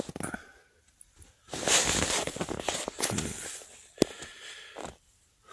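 Fabric and bedding rustling in irregular bursts as a person shifts about inside a tent and handles the camera, with a single sharp click a little after three and a half seconds in.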